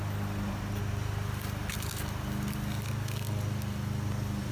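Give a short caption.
A steady low hum from some machine.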